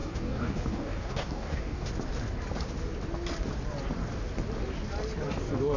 stairs, Ginkakuji gardens - people and their breath(lessness)
gardens sonority, from above
Kyōto-shi, Kyōto-fu, Japan, 2 November 2014, 15:02